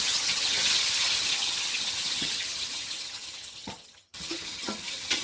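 Chopped onions dropped into hot oil and mustard seeds in a metal pan, sizzling loudly at once, the sizzle fading over about four seconds. After a sudden break, a metal ladle stirs the pan, clinking and scraping over a softer sizzle.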